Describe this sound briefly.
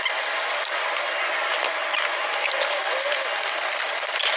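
Plastic packaging crinkling and rustling in irregular crackles as a new toner cartridge is pulled from its yellow protective wrap and clear inflatable air-column bag.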